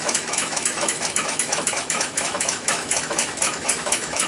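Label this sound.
clock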